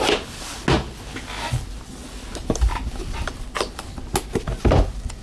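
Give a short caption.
Trading cards and their hard plastic graded-card cases being handled: irregular clicks, knocks and rustles.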